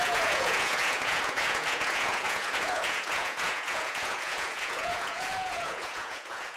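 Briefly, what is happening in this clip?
Audience applauding, with a few voices calling out over the clapping.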